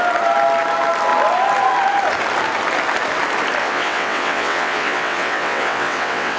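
Large audience applauding steadily, with a few long, high-pitched calls from the crowd over it in the first couple of seconds.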